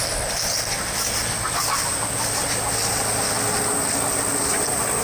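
Steady high-pitched insect buzz with footsteps swishing through long grass. A few short clucks from nearby backyard chickens come in the first half.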